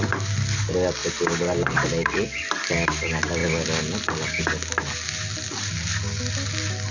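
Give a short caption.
A spatula stirs and scrapes cauliflower, onion and spice masala around a nonstick pan as it sizzles and fries, with frequent sharp clicks of the spatula against the pan.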